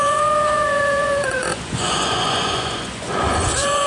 Sound effects > Human sounds and actions
A sick person can not breathe.